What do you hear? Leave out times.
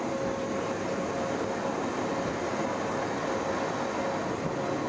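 Pilatus Railway electric cogwheel railcar running steadily up its Locher rack, heard from inside the car: a constant rolling and grinding noise with a steady whine held at one pitch.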